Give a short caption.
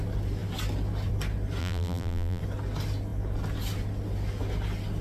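Hands rubbing seasoning into raw prawns in a plastic tub: light, scattered clicks and taps of fingers and prawns against the plastic, over a steady low hum.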